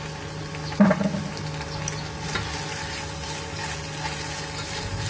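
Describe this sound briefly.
Squid and petai sambal sizzling softly in a stainless steel saucepan as it is stirred, over a steady low hum.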